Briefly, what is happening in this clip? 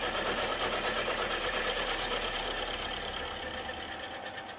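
Milling machine's roughing end mill cutting a cast rocker arm, its teeth making a fast, even chatter over the running spindle as the last 2 mm are milled off to reach finished height.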